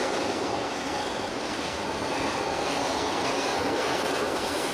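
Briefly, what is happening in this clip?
CSX intermodal freight train rolling past close by: a steady loud rumble of cars.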